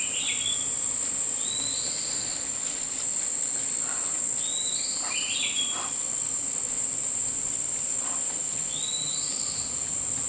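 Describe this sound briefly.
Insects droning steadily at a high pitch in forest.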